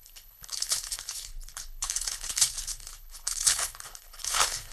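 Foil booster-pack wrapper crinkling in irregular bursts as it is torn open and the cards are pulled out, loudest near the end.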